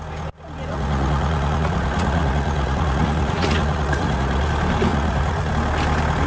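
Ford New Holland 1920 compact tractor's diesel engine idling steadily, with a few short knocks.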